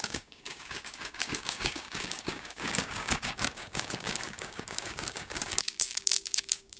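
A bagful of small decorative ladybugs shaken and rattled in a clear plastic bag: dense, rapid clicking with some crinkling of the bag, thinning to scattered clicks about five and a half seconds in.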